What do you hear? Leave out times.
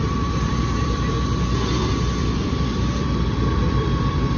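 A vehicle engine idling steadily: a constant low rumble with a thin, steady whine running over it.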